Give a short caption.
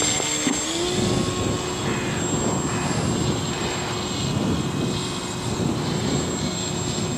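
Small electric motor and propeller of a 3 mm Depron RC flying wing in flight.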